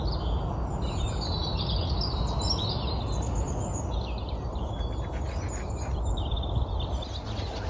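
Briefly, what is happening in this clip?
Outdoor ambience of small wild birds chirping and singing in short scattered calls, over a steady low background rumble.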